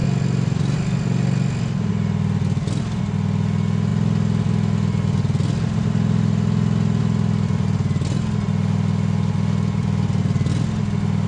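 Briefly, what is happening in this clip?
Kawasaki FH480V 14 hp air-cooled V-twin lawn mower engine idling with a slight wavering in pitch.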